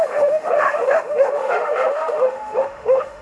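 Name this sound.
dog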